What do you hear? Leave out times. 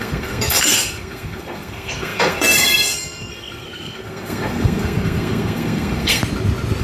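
Metal hand tools clinking against a motorcycle engine's metal parts: scattered sharp clinks.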